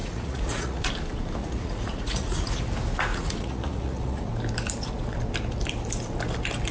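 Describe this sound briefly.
Close, wet chewing and lip-smacking from mouths eating soft food: many small irregular clicks over a steady low hum.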